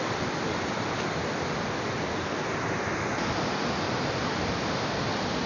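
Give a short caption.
Steady rush of a mountain stream flowing over a rocky bed, an even hiss with no breaks.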